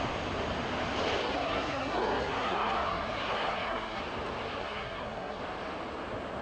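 Jet engine noise from a landing Boeing 737 MAX 8-200 with CFM LEAP-1B engines: a steady rushing sound that swells about one and a half to two and a half seconds in and then gradually eases off.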